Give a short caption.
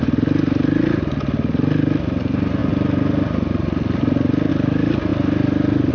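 Dirt bike engine running while riding.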